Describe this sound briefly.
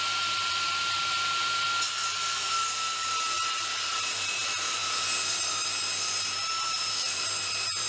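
Table saw running with a steady high whine, ripping wooden boards.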